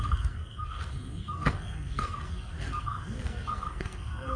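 Outdoor ambience with a bird calling repeatedly in short chirps, about two a second, and a few sharp knocks, the loudest about two seconds in.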